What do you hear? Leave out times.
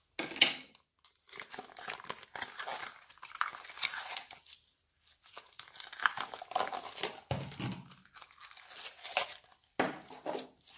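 Slime studded with sprinkles and beads being pressed, pulled and kneaded by hand, crackling and popping in irregular bursts, with a couple of deeper, longer squishes along the way.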